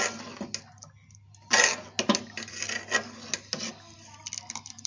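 Metal ladle scraping and stirring against a steel pot of thick soup, in a few short scrapes about two seconds in and again around three seconds, over a steady low hum.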